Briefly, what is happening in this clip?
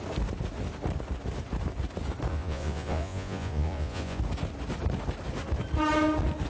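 Passenger train running with a steady rumble and clattering rattle.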